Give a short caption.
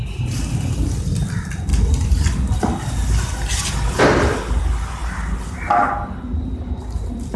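Unboxing handling noise: polystyrene foam packing pieces and a plastic-wrapped cooktop being pulled apart and moved, rustling and scraping.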